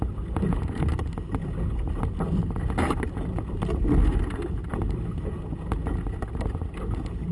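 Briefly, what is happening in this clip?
Gusty wind buffeting the camera's microphone while choppy water slaps against a small boat's hull: a steady low rumble with a few louder irregular thumps.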